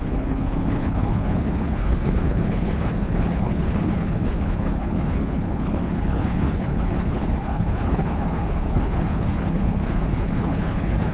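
Adventure motorcycle engine running at a steady cruising speed, with wind noise buffeting the microphone. The engine's tone holds steady throughout, under a constant rush of wind.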